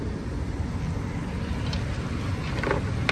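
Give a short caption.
A steady low outdoor rumble.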